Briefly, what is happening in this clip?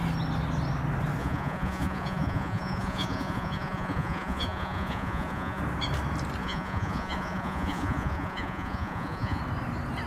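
Outdoor lakeside ambience: a steady rushing background noise with many short, high bird chirps scattered over it, and waterfowl calls.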